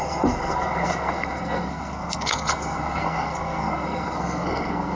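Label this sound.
paddle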